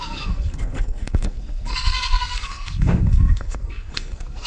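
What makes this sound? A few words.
livestock animal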